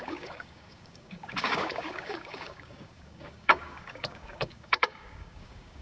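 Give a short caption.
Canoe on a creek: a few paddle strokes splashing in the water.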